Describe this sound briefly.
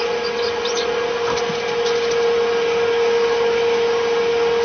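A steady mid-pitched hum with faint rubbing and scattered light clicks as hands work hair into braids.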